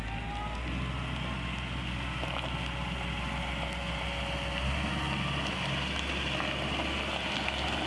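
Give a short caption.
Caterpillar M313D wheeled excavator's diesel engine running steadily as the machine drives and turns.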